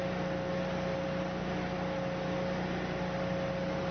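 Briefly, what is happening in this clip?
TIG welding arc on the car's aluminium front frame.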